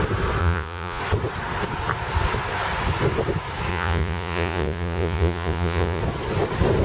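Wind buffeting the microphone of a camera moving at cycling speed: a steady, fluttering low rumble.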